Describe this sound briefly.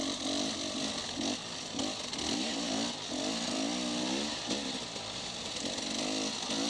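Dirt bike engine revving up and down over and over as the throttle is opened and closed, with a steady hiss of wind on the microphone.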